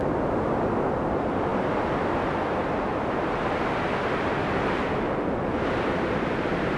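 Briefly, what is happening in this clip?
Strong storm wind buffeting the microphone: a loud, steady rush of noise that does not let up.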